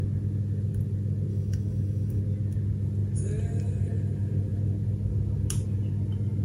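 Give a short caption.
A steady low hum throughout, with a few faint clicks and a soft rustle as pieces of white asparagus are laid by hand onto a pizza base in its metal pan.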